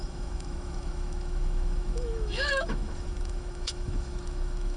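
Dashcam recording of a car cabin in stop-and-go traffic: a steady low rumble of the engine and traffic under a faint steady hum. There is a brief voice sound about two and a half seconds in and a sharp click just before four seconds.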